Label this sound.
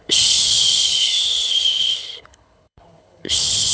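shushing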